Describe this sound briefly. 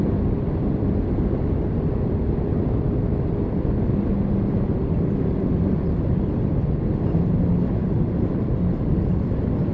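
Truck driving on the highway: a steady low drone of engine and road noise with a faint even hum from the engine.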